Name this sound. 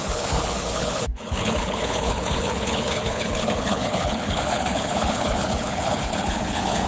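tractor reaper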